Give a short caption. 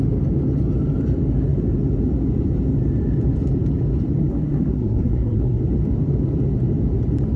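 Airbus A321LR cabin noise in the climb after takeoff: a steady low drone of jet engines and airflow from a seat over the wing, with a faint steady whine on top.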